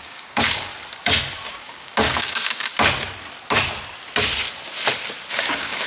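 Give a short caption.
Dry firewood being chopped.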